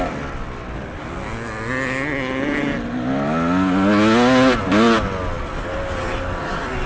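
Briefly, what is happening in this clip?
Several motocross bikes racing, their engines revving up and dropping again and again as they accelerate and shift.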